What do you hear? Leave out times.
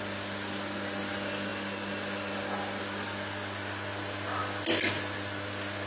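Sharp clinks of a metal ladle against a cooking pan over a steady low hum.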